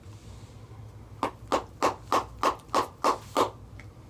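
A Copenhagen dip tin being packed: about nine sharp, evenly spaced taps, roughly three a second, starting about one and a half seconds in.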